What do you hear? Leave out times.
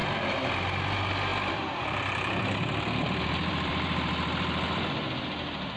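Massey Ferguson tractor's diesel engine running steadily while its trolley tips out a load of soil.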